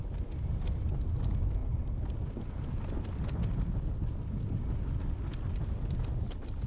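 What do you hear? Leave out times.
Dirt bike running as it rides over rough grassy ground, largely covered by heavy wind buffeting on the microphone, with scattered knocks throughout.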